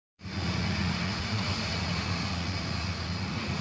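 A vehicle engine running steadily, a constant low drone with hiss above it; the sound cuts in abruptly just under half a second in.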